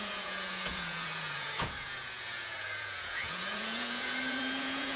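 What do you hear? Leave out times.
Ridgid 300 pipe threading machine's electric motor spinning up and running with a steady whine.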